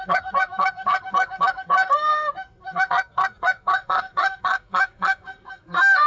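Goose honking and clucking in a fast, steady run of about five notes a second, broken twice by a longer drawn-out honk.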